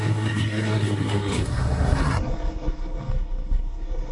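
Vehicle driving on a winding road, steady engine and road noise heard from inside the cab. About halfway through the sound changes abruptly and turns duller.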